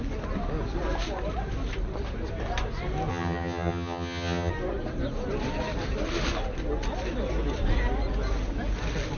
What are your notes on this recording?
Walk on the Market next to Grande Notre Dame, first outdoor, than indoor, binaural recording.